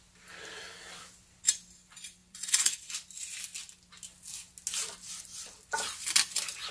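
Chef's knife carving a roasted beef rib roast away from the bone on a wooden cutting board: irregular soft scrapes and clicks of the blade against bone and board, with a louder cluster about five and a half seconds in.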